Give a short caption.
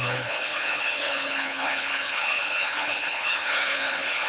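Oscillating multi-tool run on high speed, its blade scraping leftover thin-set mortar out of the joints between floor tiles.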